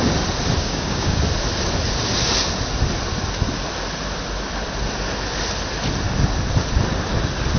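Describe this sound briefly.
Wind buffeting the microphone in gusts over the steady rush of choppy surf.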